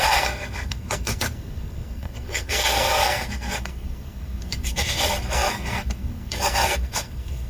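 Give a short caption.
Plastic scraper scraping gummy battery-adhesive residue, wetted with rubbing alcohol, off a laptop's aluminium case: short rasping strokes in irregular bursts.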